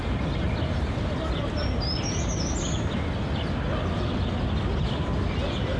Urbanhafen, Kreuzberg, Berlin, Deutschland - Sunday evening ambience
Berlin, Urbahnhafen, Landwehrkanal, sunny Sunday evening ambience at the canal.
(SD702, AT BP4025)
Berlin, Germany, 10 May 2015, 18:25